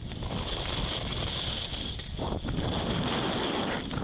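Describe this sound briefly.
Skis scraping across groomed snow through linked turns, with wind rushing over the microphone.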